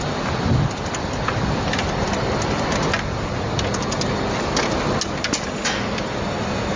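Steady industrial-site background noise with a faint low hum, and scattered light clicks and knocks as a worker climbs a stepladder.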